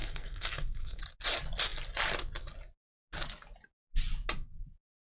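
Foil wrapper of a trading card pack crinkling and tearing open: a run of crackly rustling for about three seconds, then two shorter rustles.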